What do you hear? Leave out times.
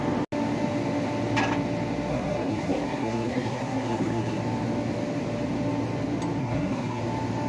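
Steady electric hum of running chiller and refrigeration machinery, with a couple of faint ticks.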